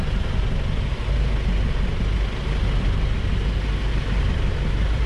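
Safari jeep's engine running steadily, a low rumble with no pauses.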